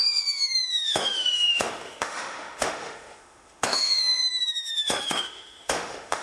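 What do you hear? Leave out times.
Dynasty 'Singing Peacocks' firework going off.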